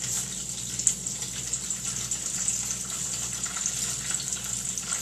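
Egg-battered chayote slices frying in oil in a large skillet: a steady, soft sizzle. A fork clicks sharply against the pan at the very start, with a couple of lighter taps later.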